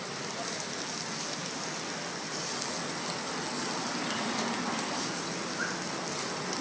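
Hot stones of a Samoan umu (earth oven) sizzling and hissing steadily as they steam, with food in coconut shells being set on them.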